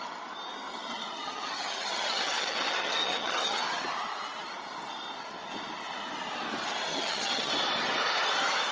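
Electric walk-behind lawn mower running steadily with a high whine as it is pushed over the grass, cutting. It swells louder twice, about two and a half seconds in and again near the end, as the mower comes close.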